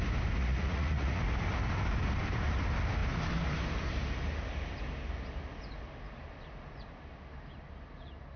Soundscapes > Nature
A recording of a train and car passing by.